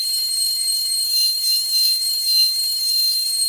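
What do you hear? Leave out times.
Belt grinder running with a forged O1 tool steel blade held against the belt, grinding its profile: a steady high whine with a grinding hiss.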